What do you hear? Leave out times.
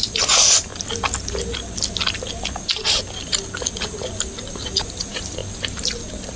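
Close-miked chewing of spicy egg curry and rice eaten by hand: steady wet mouth clicks and lip smacks.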